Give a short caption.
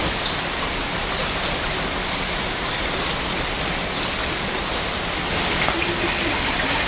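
Outdoor woodland ambience: a steady rushing hiss like running water.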